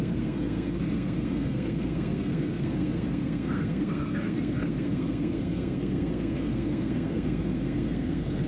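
Steady low roar inside the cabin of a Boeing 737-700 climbing after takeoff, heard from a window seat over the wing: its CFM56 turbofan engines and the rush of air over the fuselage, unchanging throughout.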